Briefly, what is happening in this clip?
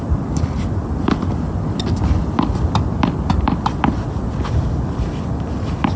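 Tennis balls being struck by rackets and bouncing on a court: a string of sharp pops at uneven intervals.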